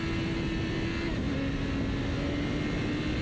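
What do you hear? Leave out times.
BMW S1000R inline-four motorcycle engine under way, its pitch rising and falling with the throttle and stepping abruptly down or up at a few gear changes, under a steady rush of wind and road noise on the camera's microphone.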